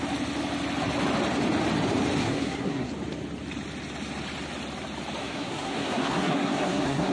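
Small sea waves washing and foaming over the rocks at the water's edge, swelling and easing as each wave comes in.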